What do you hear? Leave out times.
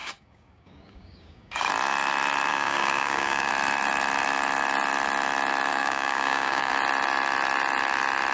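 Cordless KIMO hammer drill boring into an old wooden board in hammer-plus-drill mode. It runs in three bursts.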